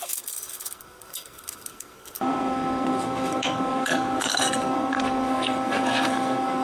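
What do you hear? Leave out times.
Clinks and knocks of metal parts being handled and fitted by hand.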